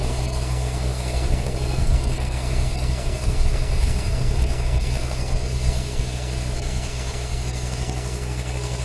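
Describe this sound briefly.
Mini excavator engine running steadily, clearing snow.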